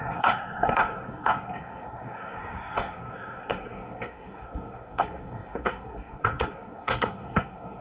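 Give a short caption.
Machete blows chopping and shaping a stick.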